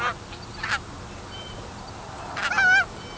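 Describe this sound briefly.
Geese honking.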